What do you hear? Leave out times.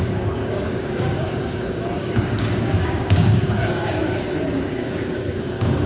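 Volleyballs being struck and bouncing on a hardwood gym floor during warm-up: several sharp smacks at irregular moments.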